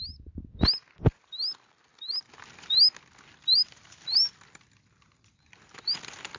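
Caught coucals flapping and rustling in the grass in two bursts, with short, high, rising squeaky chirps repeating about every half second. Two sharp knocks sound about half a second in.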